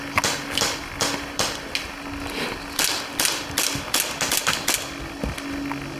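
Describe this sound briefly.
Airsoft guns firing.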